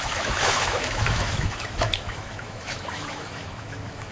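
Swimming-pool water splashing as a person moves through it, easing about two seconds in to gentle lapping and trickling with small drips.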